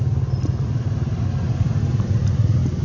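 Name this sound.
motor vehicle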